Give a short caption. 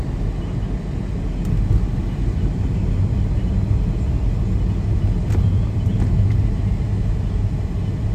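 Steady low rumble of road and engine noise inside a moving car's cabin.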